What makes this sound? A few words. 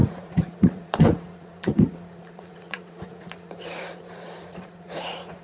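hand slaps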